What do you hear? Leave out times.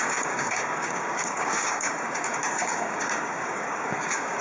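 A small dog's claws ticking and tapping irregularly on a hard desk top as it steps about, faint light clicks over a steady hiss.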